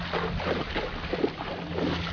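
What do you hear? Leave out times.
Shallow muddy water splashing and sloshing in quick irregular bursts as people wade through it and grope for fish with their bare hands, over a steady low rumble of wind on the microphone.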